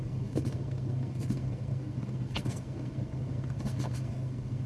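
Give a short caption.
Mechanical pencil drawing on paper, a handful of short faint scratchy strokes scattered over a steady low hum.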